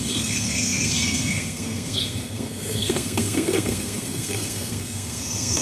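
Outdoor ambience: a steady hiss with a few faint, short bird chirps and insect sounds.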